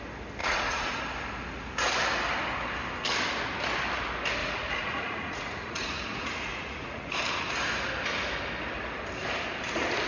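Ice hockey play in a rink: about a dozen sharp, irregular knocks and cracks of sticks and puck striking the ice and boards, each ringing on with the arena's echo.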